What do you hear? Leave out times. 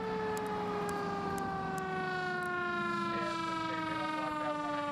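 Fire engine siren sounding one long wail that falls slowly and steadily in pitch, over the steady hum of the truck's engine.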